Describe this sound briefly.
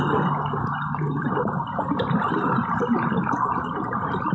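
Swimmer moving underwater in a pool, heard through a submerged camera: a steady muffled rush of water and bubbles with scattered small clicks and pops.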